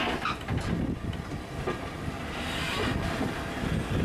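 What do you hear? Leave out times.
Railway carriage rolling slowly along the track, heard from on board: a steady low rumble of the wheels.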